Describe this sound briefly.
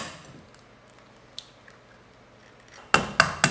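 Eggs cracked against a stainless steel bowl.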